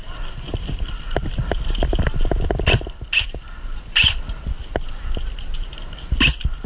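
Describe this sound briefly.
Airsoft guns firing single shots in quick runs of sharp pops, several runs in a row, over the rustle and rumble of a player moving through dry brush.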